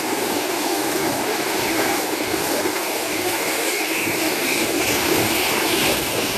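Small sea waves breaking and washing onto a sandy, rocky shore: a steady rush of surf.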